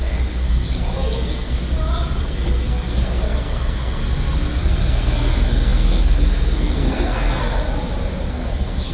水仙宮, Hsiao Liouciou Island - In front of the temple
In the square in front of the temple
Pingtung County, Taiwan